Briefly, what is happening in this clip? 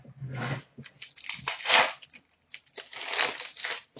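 Hockey trading cards and their foil pack wrapper rustling and crinkling in the hands as a pack is sorted through, in short irregular scrapes.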